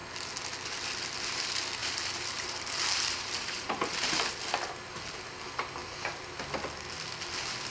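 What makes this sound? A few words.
plastic bag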